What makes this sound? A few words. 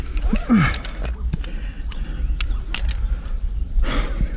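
climbing gear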